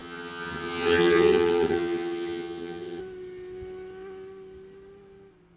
Scarborough, UK - motorcycle road racing 2017 ... 600 ...
600cc practice ... even numbers ... Bob Smith Spring Cup ... Olivers Mount ... Scarborough ... open lavalier mics clipped to sandwich box ...
22 April 2017